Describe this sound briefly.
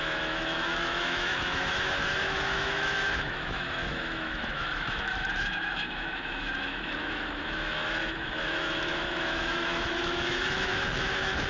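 Race truck engine at racing speed, heard from inside the cab.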